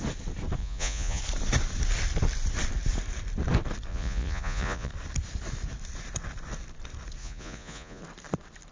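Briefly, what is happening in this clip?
Nylon tent fabric rustling and handling noise close to the microphone, with a few sharp clicks, as a metal ground-cloth corner clip is hooked onto the tent's corner ring.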